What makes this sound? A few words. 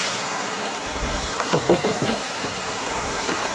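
water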